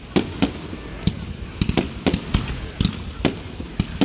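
Fireworks bursting in the sky: a quick, irregular series of about ten sharp bangs.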